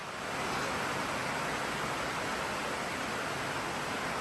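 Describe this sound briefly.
Heavy rain falling on a metal barn roof.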